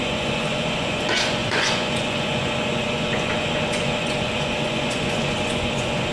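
Steady room hum and hiss, as from a fan or appliance, with two short sharp clicks about a second in.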